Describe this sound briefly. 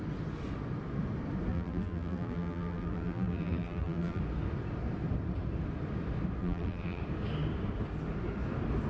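Interior of a Vienna U-Bahn U1 subway car pulling out of a station.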